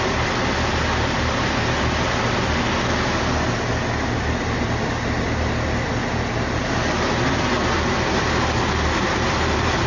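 Mazak Nexus QTN 250MSY CNC lathe's main spindle and chuck spinning at high speed, near 2,400 rpm, with a steady machine whir and hum. The noise grows louder about seven seconds in as the spindle speed is raised.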